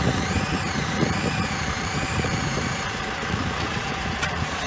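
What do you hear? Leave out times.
JCB 540-140 telehandler's diesel engine running.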